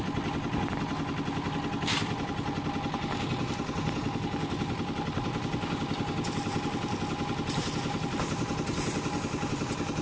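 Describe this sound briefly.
Portable tilting-drum concrete mixer running steadily while mixing footing concrete, with a few sharp knocks along the way.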